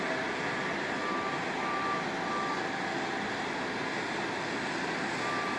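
Construction equipment's backup alarm beeping in short runs of evenly spaced beeps, over a steady hum of machinery.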